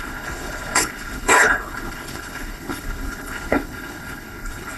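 Tiger prawns frying gently in butter and oil in a stainless steel pan, a faint steady sizzle, with a spatula scraping and knocking against the pan three times.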